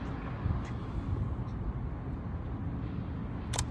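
Steady low rumble of outdoor city background noise, with one sharp click near the end.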